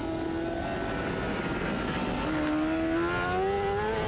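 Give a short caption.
Honda CBR600's inline-four engine at racing revs, its pitch repeatedly falling as the bike slows and climbing back up under hard acceleration.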